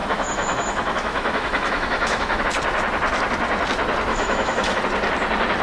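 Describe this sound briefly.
Steam locomotive approaching with its train, the chuffing and running noise growing steadily louder.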